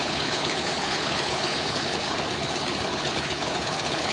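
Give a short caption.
Three radial engines of a Junkers Ju 52 trimotor running steadily at idle on the ground, their propellers turning, a constant low drone with a rough, uneven beat.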